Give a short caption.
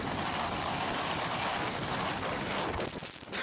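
Rushing noise of wind on the microphone and snowskates sliding over packed snow on a downhill run.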